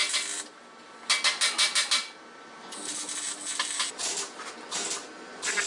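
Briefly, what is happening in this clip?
Wire-feed (MIG/MAG) welder arc crackling and hissing on sheet steel.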